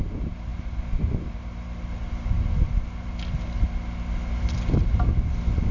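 Wind buffeting the microphone in gusts, with a steady low engine hum from site machinery beneath it.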